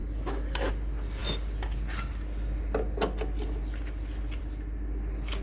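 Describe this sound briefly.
Socket wrench on a long extension bar working the gear-oil drain bolt of a Yamaha Fascino scooter's final-drive case: irregular metal clicks and scrapes.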